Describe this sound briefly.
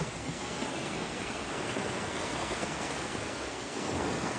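Small ocean waves washing onto a beach.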